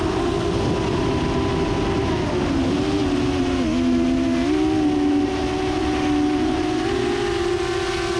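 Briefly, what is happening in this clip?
Electric motors and 7-inch three-blade props of a Source One 7-inch FPV quadcopter (EMAX ECO II 2807 1500Kv motors) humming at a steady pitch in flight, over a rush of air.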